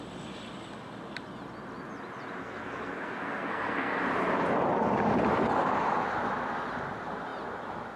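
A road vehicle passing close by: its tyre and engine noise swells to a peak about four and a half seconds in, then fades away.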